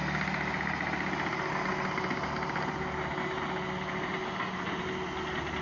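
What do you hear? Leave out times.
Ditch Witch SK3000 compact track loader's engine running steadily as the machine moves on its tracks and lifts a heavy log.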